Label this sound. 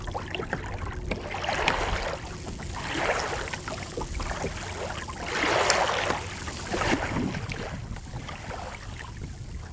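boat hull water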